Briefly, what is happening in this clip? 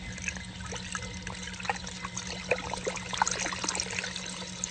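Engine flush poured from a can through a funnel into an engine's oil filler: a steady trickling, splashing pour, with a steady low hum underneath.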